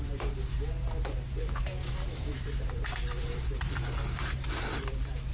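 Scattered light clicks and scrapes of a muddy Milwaukee M18 battery pack's plastic case being handled and picked at with a small pick, over a steady low hum.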